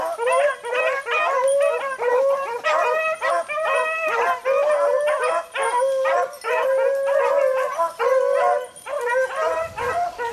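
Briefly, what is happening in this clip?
A pack of beagles baying on a rabbit's trail, several voices overlapping almost without a break.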